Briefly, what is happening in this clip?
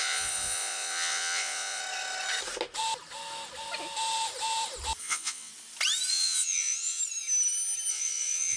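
A run of power-tool sounds: a drill press running with a steady whine as its bit bores into plywood.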